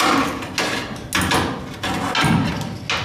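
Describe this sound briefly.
Hands working metal parts and a paper template against a car's frame rail.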